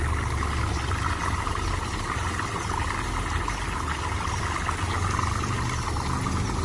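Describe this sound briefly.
Water spraying steadily down into a shallow inflatable kiddie pool: a continuous patter and trickle on the water's surface, with a low rumble underneath.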